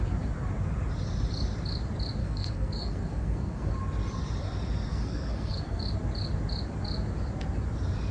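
A cricket chirping high and thin in two runs of about five short chirps, roughly three a second, over a steady low background rumble.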